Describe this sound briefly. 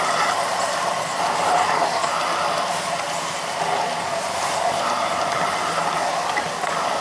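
Garden-scale model train running along outdoor track.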